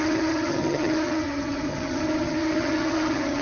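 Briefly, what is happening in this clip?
Eachine EC250 racing quadcopter's brushless motors and propellers running with a steady whine that wavers slightly in pitch with throttle, heard from the onboard camera, with a thin high steady tone above it.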